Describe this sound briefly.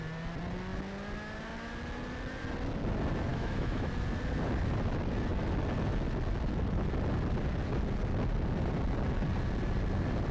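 BMW K1200R Sport's inline-four engine running at road speed under heavy wind rush on the microphone.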